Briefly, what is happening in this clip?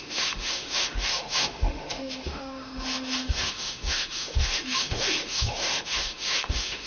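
Paintbrush scrubbing chalk paint onto a ceramic vase.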